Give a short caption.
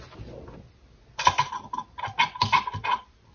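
A quick run of light clicks and taps with a slight ring, from the green plastic isopropyl alcohol dispenser bottle being handled on the workbench.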